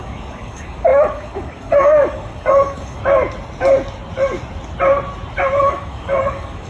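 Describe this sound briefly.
Beagles baying on a rabbit's track.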